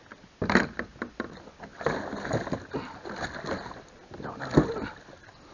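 A large musky thrashing in a landing net against the side of a kayak, with irregular splashes and knocks starting about half a second in; the loudest hits come about half a second in and again near the end.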